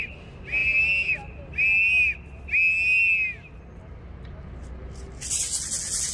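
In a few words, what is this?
whistle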